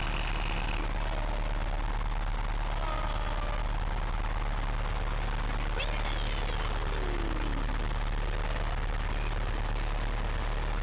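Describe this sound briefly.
Piper PA-22 Tri-Pacer's four-cylinder Lycoming engine and propeller running steadily, heard loud from inside the small cabin.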